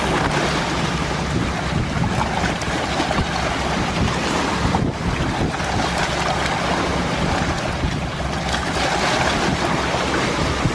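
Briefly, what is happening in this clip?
Wind blowing across the microphone in a steady rush, with choppy lake water washing against the rocky shore.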